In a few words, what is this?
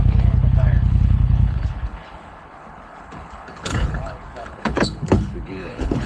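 UTV engine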